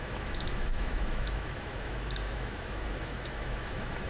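A few scattered clicks of a computer mouse, over a faint steady low hum.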